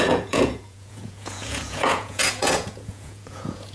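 Kitchen knife cutting a lemon on the counter: about five sharp knocks and clatters of the blade.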